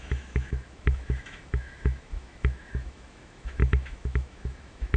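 Irregular dull thumps with light clicks, about two or three a second: a Shetland pony's footfalls and the jolting of the sled and its metal shafts as the pony pulls it along.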